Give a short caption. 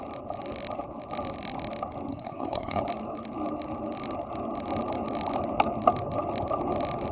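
Bicycle riding along an asphalt path, heard from a camera mounted on the bike.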